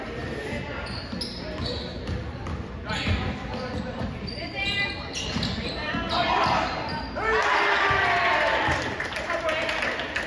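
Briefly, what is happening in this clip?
A basketball being dribbled on a hardwood gym court, its bounces echoing in the large hall, amid the voices of players, coaches and spectators.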